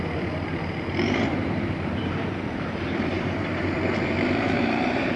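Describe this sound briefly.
Heavy diesel construction machinery running steadily with a low engine drone.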